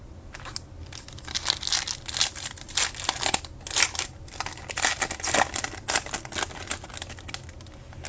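Foil trading-card pack wrapper being torn open and crinkled in the hands: a dense string of short, sharp crackles.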